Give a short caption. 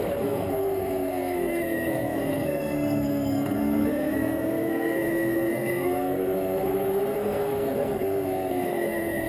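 Stock car's V8 engine heard from inside the cockpit, under way on the oval.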